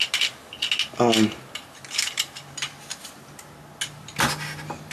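Hard plastic Transformers figure parts clicking and clacking as they are handled and pushed together, with one louder click about four and a half seconds in. A brief murmured voice about a second in.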